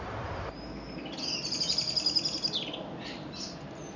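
A small songbird singing a fast trill of rapidly repeated high notes for about a second and a half, followed by a couple of short chirps.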